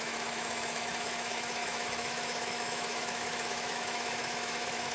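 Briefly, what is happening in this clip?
KitchenAid stand mixer running steadily, its wire whisk beating warmed eggs and sugar in a stainless steel bowl to whip them up for a genoise sponge. The motor hum and whine holds one even pitch and level.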